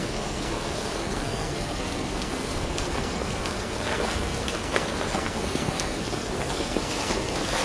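Steady rain falling, with rainwater runoff rushing into a street drain; the wash grows a little louder in the second half.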